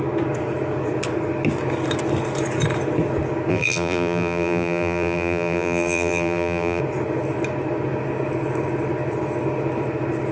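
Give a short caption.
A marker and a glazed ceramic tile being handled.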